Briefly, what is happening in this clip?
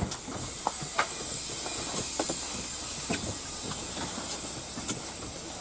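Ride noise heard from inside a moving vehicle: a steady low rumble and hiss with many irregular knocks and rattles.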